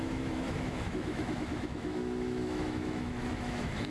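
Motorcycle engine running under way, its note holding steady and then shifting up or down in steps, over a steady rushing noise of wind and road.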